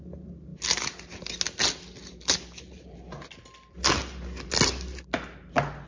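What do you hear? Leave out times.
Fresh Portuguese kale leaves torn off their stems by hand.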